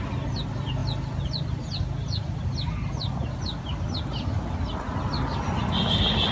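Rural outdoor ambience with chickens clucking, and a small bird repeating short falling chirps about three times a second that stop about two-thirds of the way through, over a steady low rumble.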